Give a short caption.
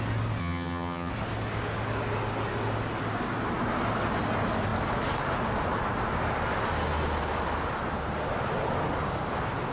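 Busy train-station concourse ambience: a steady low rumble under the noise of a crowd moving about, swelling and easing in loudness.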